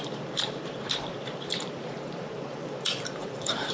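Close-miked mouth sounds of chewing and lip smacking: a handful of short, sharp wet clicks and smacks at irregular intervals over a faint steady hiss.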